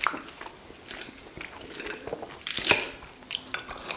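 Close-miked crunchy chewing of an iceberg lettuce salad, with small crackles throughout. A metal fork scrapes and clicks against the plate, the sharpest click a little before three seconds in.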